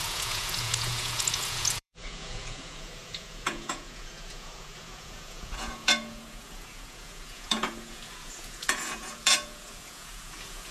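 Chhana (paneer) koftas deep-frying in oil and ghee in a steel kadai, a dense sizzle that breaks off abruptly about two seconds in and then goes on more quietly. A steel ladle clinks sharply against the pan about five times as the fried koftas are scooped out.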